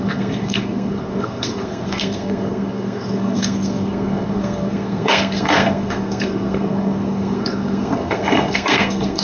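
Boiled crab being shelled and picked apart by hand, quiet and wet, with a few short sharp cracks and clicks of shell about five and a half seconds in and again near the end, over a faint steady hum.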